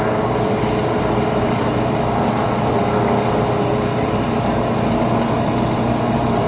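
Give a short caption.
Outboard racing hydroplane's engine running at speed, a steady drone of several tones that hardly changes in pitch.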